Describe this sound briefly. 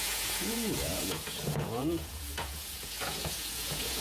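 Green beans frying and sizzling in a pan over medium heat, with many short clicks and scrapes of metal tongs against the pan and an air fryer basket.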